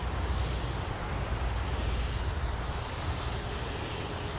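Steady rumble of highway traffic running close by.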